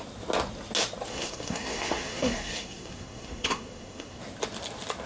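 Trading-card packs and a cardboard card box being handled: a scatter of light clicks, taps and crinkling of a pack wrapper, the sharpest click about half a second in.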